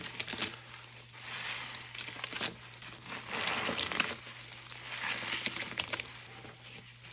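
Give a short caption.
Foam-soaked horse sponges squeezed and kneaded by gloved hands in a basin of thick soapy suds.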